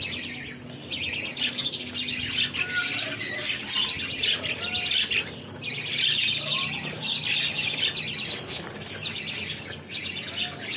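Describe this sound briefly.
A flock of budgerigars chattering and chirping continuously, a dense overlapping warble of many birds at once.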